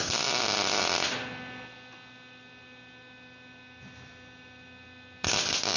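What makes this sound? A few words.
arc welder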